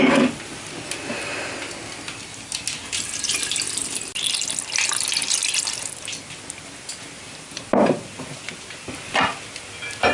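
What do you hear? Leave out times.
Hearth cooking sounds.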